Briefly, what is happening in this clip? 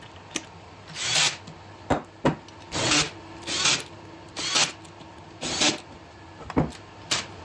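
Metal parts and screws clicking as aluminium plates are fitted together by hand.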